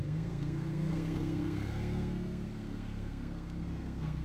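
A motor vehicle engine running steadily, its pitch rising and falling a little.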